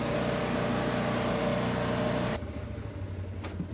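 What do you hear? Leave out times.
Side-by-side utility vehicle engine running steadily as it drives over grass.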